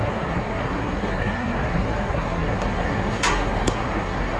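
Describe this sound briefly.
Steady outdoor din of engines and heavy machinery.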